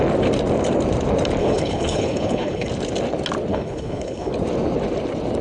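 Mountain bike riding along a grassy dirt singletrack: a steady rolling rumble of tyres over the ground, with a few sharp clicks and rattles scattered through it.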